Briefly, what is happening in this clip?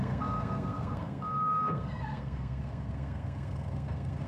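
Volvo A35 articulated dump truck with its diesel engine running.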